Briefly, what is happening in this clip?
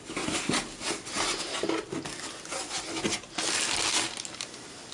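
Cardboard box being opened by hand: irregular scrapes, rustles and clicks as the flaps are pulled back, with the plastic bag inside crinkling.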